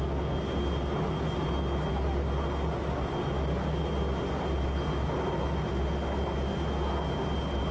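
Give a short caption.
Kintetsu express train running at speed, heard from inside the carriage: a steady low rumble of wheels on the rails under an even running noise, with a faint high steady tone held throughout.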